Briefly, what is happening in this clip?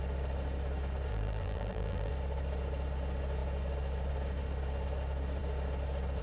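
Skid-steer loader's engine idling steadily, a constant low drone heard close from the cab.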